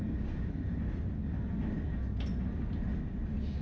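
Heritage electric tram running along street track, heard from inside the driver's cab: a steady low rumble, with two sharp clicks, one at the start and one about two and a half seconds in.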